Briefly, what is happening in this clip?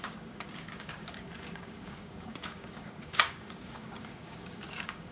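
Plastic dog puzzle toys clicking and knocking as Dobermans nose and paw at them for treats, over a steady low hum. The clicks are scattered.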